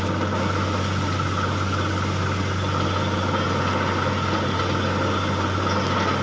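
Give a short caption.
Borewell drilling rig running steadily, its engine and compressor giving a deep, even drone while water and cuttings are blown out of the bore.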